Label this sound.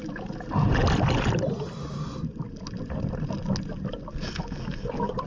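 scuba regulator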